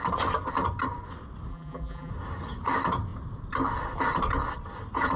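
Golf cart engine's belt-driven starter-generator turning over in several short, uneven bursts, struggling to crank. The owner puts this down to poor battery connections.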